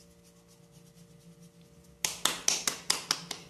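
Hands rolling a ball of corn masa between the palms: soft rubbing, then a quick run of about seven slaps of the dough against the palms just after one and a half seconds in.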